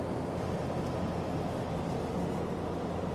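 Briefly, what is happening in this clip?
Steady, even drone of a workshop power tool running, with no strikes or pauses.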